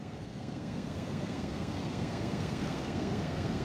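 Niagara's American Falls rushing: a deep, even roar of falling water that swells up over the first second or two and then holds steady.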